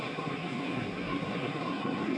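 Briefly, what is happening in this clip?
Steady mechanical hum and hiss of a large indoor hall's ventilation.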